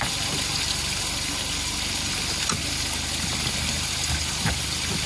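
Steady low outdoor noise of a small boat on a river, with one sharp knock about two and a half seconds in and a few soft knocks near the end.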